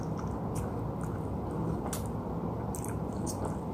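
A person chewing and sucking on a lemon wedge: faint wet mouth clicks and smacks, several scattered through the few seconds over a low steady background.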